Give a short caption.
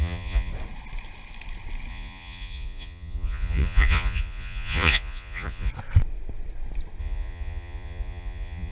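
River water heard from a camera held underwater: muffled sloshing and gurgling, struck by many irregular sharp clicks and knocks.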